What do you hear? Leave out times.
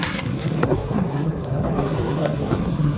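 Steady low rumble of an airliner cabin during boarding, with rustling and a few light knocks from the handheld camera brushing against clothing.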